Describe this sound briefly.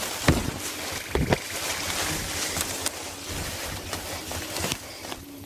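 Leaves, vines and brush rustling and crackling, with irregular footsteps, as a person pushes through dense undergrowth.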